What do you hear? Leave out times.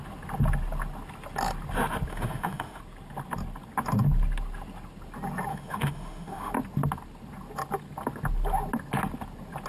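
Water splashing and lapping against a Laser sailing dinghy's hull as it sails, with wind rumbling on the microphone and occasional sharp knocks from the boat.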